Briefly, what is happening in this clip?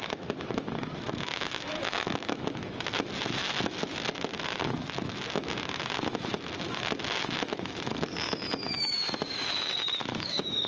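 Fireworks display finale: a dense, continuous barrage of rapid bangs from aerial effects.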